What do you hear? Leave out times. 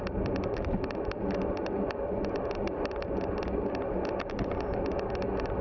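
Steady wind and road noise on a bicycle-mounted GoPro Hero3 in its housing while riding.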